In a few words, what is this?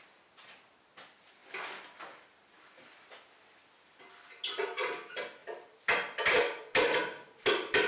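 clanking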